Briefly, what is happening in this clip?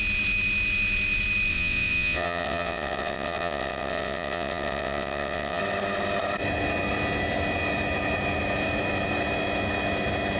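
Helicopter turbine and rotor noise heard from inside the cabin with the doors open: a steady loud drone with fixed whining tones. Its character changes abruptly a few times.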